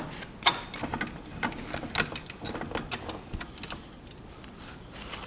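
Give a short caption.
Small metal parts of an adjuster assembly clicking and knocking together as they are handled and fitted into their housing by hand.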